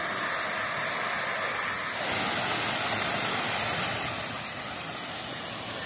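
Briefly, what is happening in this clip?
A full waterfall rushing steadily.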